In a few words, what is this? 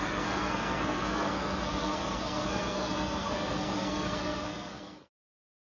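street ambience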